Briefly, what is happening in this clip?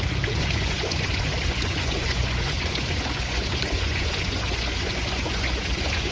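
Steady rush of flowing water.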